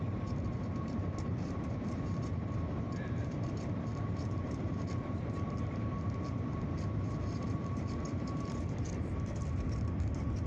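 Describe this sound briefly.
Cabin noise of the Shanghai Maglev train running at about 389 km/h: a steady low rumble with a thin, steady high whine over it.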